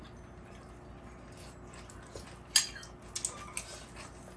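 A few light clinks of metal spoons against ceramic soup bowls, the clearest just past halfway, over a steady low hum.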